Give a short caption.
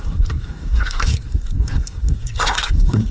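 Sea water lapping and trickling against the hull of a small wooden outrigger boat, with scattered small splashes and drips over a steady low rumble.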